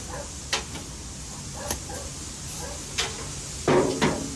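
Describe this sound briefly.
Sheet-metal top cover of a Mitsubishi Electric outdoor air-conditioning unit being handled, giving a few knocks and clatters.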